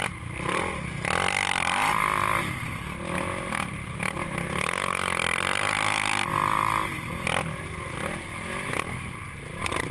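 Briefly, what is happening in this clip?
Racing quad's engine revving hard, rising and falling over and over as the rider gets on and off the throttle, heard from on board, with frequent knocks and rattles from the machine bouncing over the rough dirt track.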